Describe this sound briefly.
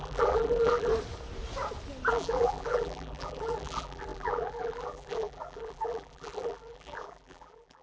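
A pack of hunting hounds in cry: many overlapping bays and yelps.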